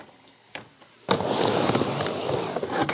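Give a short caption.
A skateboard dropping in on a halfpipe.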